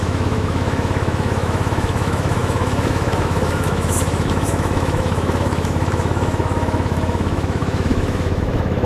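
Small motorboat's engine running steadily with a fast, even throb.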